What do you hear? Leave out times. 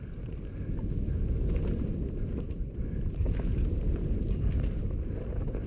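Wind buffeting a helmet-mounted camera's microphone during a fast mountain-bike descent on a dirt trail, a steady low rush mixed with tyre noise, with a few sharp clicks from the bike.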